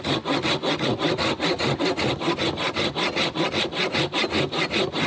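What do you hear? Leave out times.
Hand saw cutting through old wooden planks in quick, even back-and-forth strokes.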